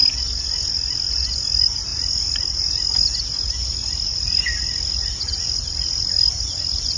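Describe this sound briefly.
Steady, high-pitched chorus of crickets and other insects.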